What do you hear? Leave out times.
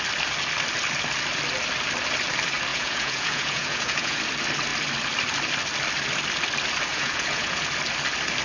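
A thin jet of fountain water splashing steadily into a basin pool.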